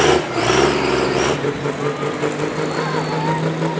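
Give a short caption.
Dodge Ram Cummins turbo-diesel pulling a weight-transfer sled.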